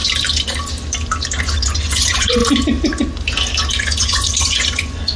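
Kava liquid dripping and trickling out of a hand-squeezed cloth strainer bag into a stainless steel bowl, in many small irregular drips and splashes.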